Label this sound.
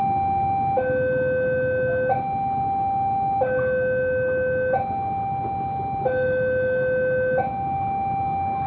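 crossing alarm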